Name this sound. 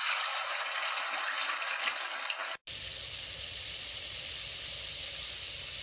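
chopping, frying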